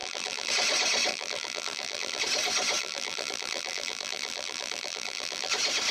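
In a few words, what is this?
scooter starter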